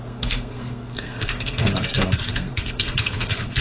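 Typing on a computer keyboard: a single keystroke early, then a quick run of keystrokes from about one and a half seconds in.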